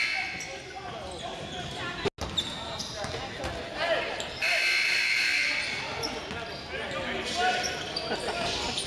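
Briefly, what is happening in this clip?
Gym scoreboard buzzer sounding two loud, steady blasts.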